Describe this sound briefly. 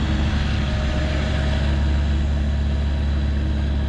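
Log truck's diesel engine running steadily to drive its hydraulic knuckle-boom loader as it lifts logs.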